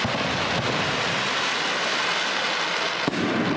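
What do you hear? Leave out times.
Aerial fireworks shells bursting in a dense, continuous barrage: overlapping booms over a steady hiss and crackle of burning stars. The barrage thins briefly late on.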